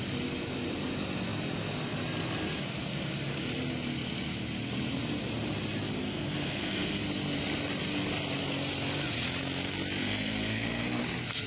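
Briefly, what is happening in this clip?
Several ATV (quad bike) engines racing on a dirt track, overlapping and revving up and down as the riders work the throttle through the turns.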